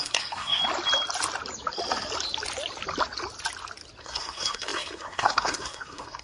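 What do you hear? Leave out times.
Water lapping and sloshing against a canoe hull.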